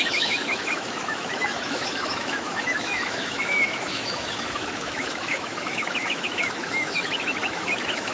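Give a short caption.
Steady rushing of a waterfall with wild birds calling over it.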